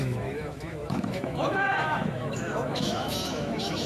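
A volleyball being struck by hand during a rally: sharp smacks about a second in and again near three seconds, with players and spectators shouting in between.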